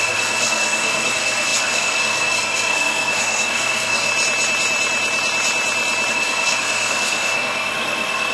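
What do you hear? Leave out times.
Small Tamiya Spray-Work airbrush compressor running with a steady hum and a high whine, while air and paint hiss from the airbrush as it sprays.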